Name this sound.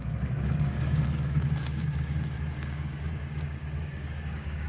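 car engine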